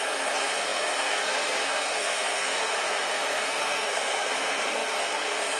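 Gas torch flame hissing steadily as it heats the small end of a Ford 300 inline-six connecting rod, expanding it for a press fit onto the piston pin.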